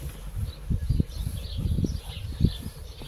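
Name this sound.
wind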